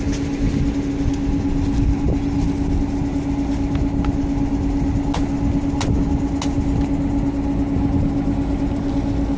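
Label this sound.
truck engine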